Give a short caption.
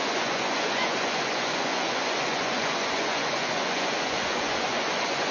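Shallow mountain stream rushing and splashing down a channel of bare rock, a steady, even sound of running water.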